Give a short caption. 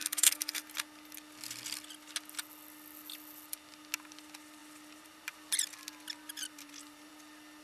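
Small paint roller spreading wood glue over thin wooden lamination strips, heard as several bursts of rapid crackling clicks as it rolls back and forth. A faint steady hum runs underneath.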